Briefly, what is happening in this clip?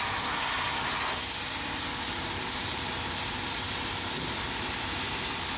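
CO2 laser fabric-cutting machine running as it cuts.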